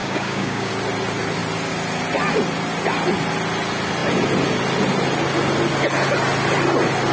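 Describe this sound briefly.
Steady low machine hum under a constant broad hiss, with faint voices now and then in the background.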